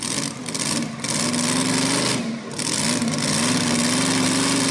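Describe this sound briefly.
Supercharged engine of a mini rod pulling tractor running at full throttle under load, its pitch wavering as it pulls.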